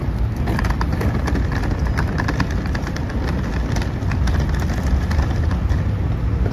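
City street ambience: a steady low rumble of traffic with scattered light ticks and clicks on top.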